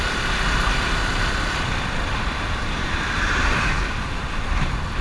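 A motorcycle being ridden at road speed: a steady wind rush and rumble on the microphone with the engine running underneath. A truck goes by in the other lane about three and a half seconds in.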